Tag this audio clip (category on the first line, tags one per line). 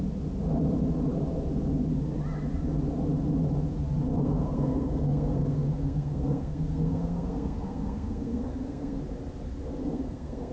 Soundscapes > Nature
alice-holt-forest
field-recording
nature
phenological-recording
raspberry-pi
natural-soundscape
soundscape
meadow